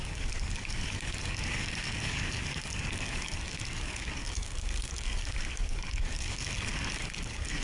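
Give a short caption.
Snowboard gliding through deep powder snow.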